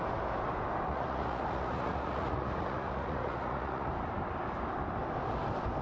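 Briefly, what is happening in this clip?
Steady traffic noise from a busy motorway: lorries and cars passing at speed, their tyre and engine noise blending into one continuous rush.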